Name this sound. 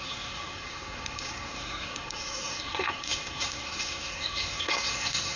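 sticks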